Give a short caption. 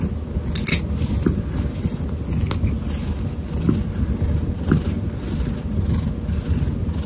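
Cat nail clipper cutting a cat's claws.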